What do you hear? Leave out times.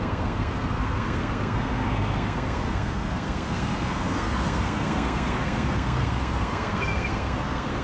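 Steady road traffic noise from passing cars, with a low rumble of wind on the microphone.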